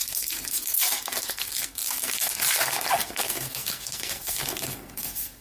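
Foil wrapper of a 2019-20 Revolution basketball card pack being torn open and crinkled in the hands as the cards are pulled out. The crackling comes in dense spurts, loudest about one second and again about three seconds in, and dies away after about five and a half seconds.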